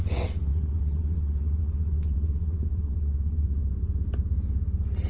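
Low, steady rumble of a car running, heard from inside the cabin, with a few faint clicks.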